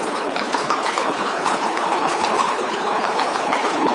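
Horse-drawn carriage passing through a domed stone passage: hooves clopping irregularly over a steady rumble of wheels on the paving.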